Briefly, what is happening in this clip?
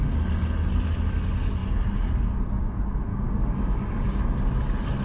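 Car driving on a highway: a steady low engine and tyre rumble.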